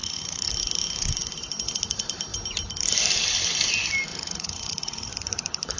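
Shimano Stradic 2500 spinning reel being wound slowly during a lure retrieve, a faint steady whir with fine ticking. A single low knock comes about a second in.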